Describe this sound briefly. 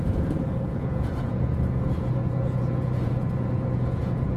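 MAN NG 262 articulated bus running steadily, its engine and drivetrain giving a constant whine that drifts only slightly in pitch over a low drone.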